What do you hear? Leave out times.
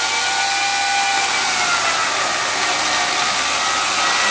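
New McAllister chainsaw on its first test cut into a log: two short bursts of the motor, each dying away in a falling whine.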